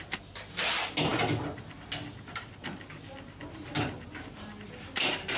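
Scattered clicks, knocks and rattles of work on an aluminium-framed glass shower cabin door as its handles are fitted, with a louder clatter about half a second in and a sharp knock near the end.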